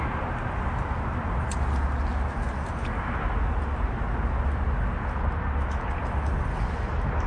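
Steady low rumble and hiss of wind buffeting the microphone, with a few faint ticks.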